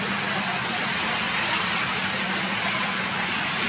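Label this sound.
ambient noise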